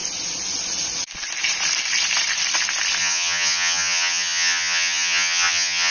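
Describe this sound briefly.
Cornstarch-coated chicken wings sizzling in hot oil in a wok: a steady hiss with fine crackling.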